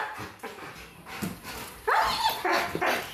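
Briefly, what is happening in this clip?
Rottweilers barking over and over in quick clusters, excited play barking as they jump for a balloon.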